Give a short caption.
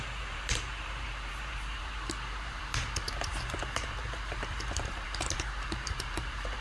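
Irregular, sharp clicks of a computer keyboard and mouse, each keystroke or click separate rather than fast continuous typing, over a faint steady hum.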